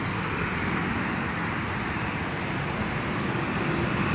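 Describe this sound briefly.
Road traffic on a wide city avenue: cars, a box truck and motorcycles passing, the noise swelling and easing as each vehicle goes by.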